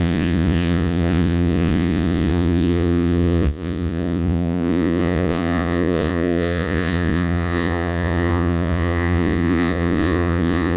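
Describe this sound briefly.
Yamaha YZ dirt bike engine being ridden.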